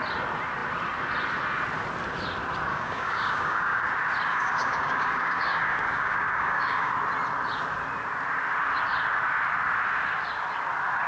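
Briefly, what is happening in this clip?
Birds calling and singing in open country.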